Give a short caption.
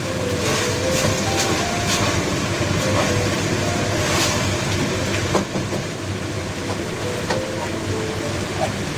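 Eggplant and minced meat sizzling in a hot metal wok while a wooden spatula stirs them, scraping and knocking against the pan now and then.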